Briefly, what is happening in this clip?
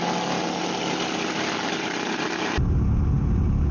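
Twin-turbo small-block Chevy V8 in a drag-racing pickup, revved again and again in quick rises and falls.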